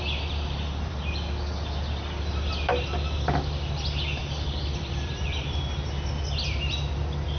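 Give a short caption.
Wild turkey calling amid a chorus of songbirds chirping in spring woodland.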